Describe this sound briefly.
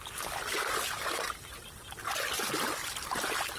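Feet in socks splashing and sloshing through shallow muddy paddy water, in repeated uneven steps and stamps.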